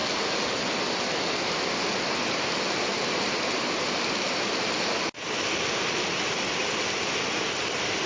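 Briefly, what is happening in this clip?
Steady heavy rain falling on wet paved ground, a dense, even hiss.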